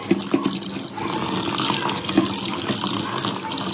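Kitchen tap water pouring over raw mutton pieces in a colander in a stainless steel sink while the meat is rinsed and rubbed by hand. There is a steady splashing hiss that grows fuller about a second in, with a few light knocks.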